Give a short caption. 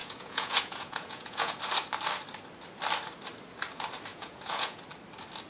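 A V-Cube 7 (7x7x7 twisty puzzle) having its layers turned by hand during a solve: a fast, irregular run of plastic clicks and clacks.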